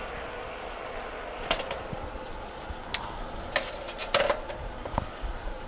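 A few scattered light clicks and knocks of handling as the flexible aluminium exhaust duct is taken off the coffee roaster's exhaust fan outlet.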